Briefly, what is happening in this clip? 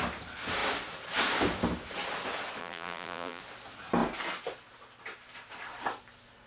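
Workshop handling noise: parts, packaging and a wooden block being picked up and set down on a workbench. It comes as scattered rustles and knocks.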